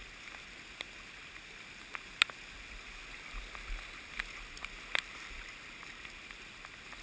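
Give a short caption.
North Branch Potomac River current running over a rocky riffle: a steady hiss of moving water, with a few sharp ticks.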